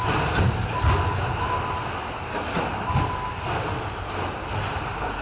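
Short course RC trucks racing on an indoor off-road track: a loud, continuous clattering rumble of tyres and motors, broken by several sharp knocks as trucks land jumps and hit the track boards. A thin steady tone comes and goes in the background.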